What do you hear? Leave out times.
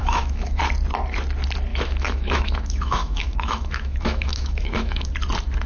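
Close-miked chewing of crisp croquant choux pastry: a steady run of small crunches from the crumbly crust.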